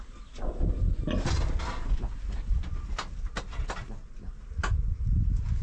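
Pigs grunting, with several sharp clicks or knocks in between.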